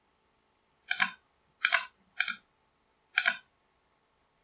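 Computer mouse button clicking four times, each click a quick double tick of press and release, a half second to a second apart.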